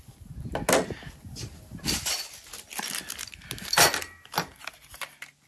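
Rustling and crackling of plastic product packaging being cut open and handled, with a few sharp clicks and knocks of small hardware on a wooden table. The loudest knocks come about a second in and about four seconds in.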